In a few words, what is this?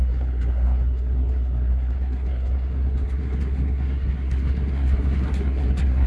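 engine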